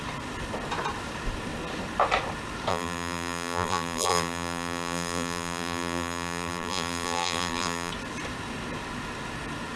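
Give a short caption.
Kitchen dishes and utensils being handled.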